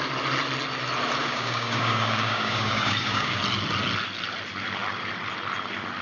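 Supermarine Spitfires' Rolls-Royce Merlin V12 piston engines and propellers droning steadily as the formation flies past, loudest in the first four seconds and easing a little after.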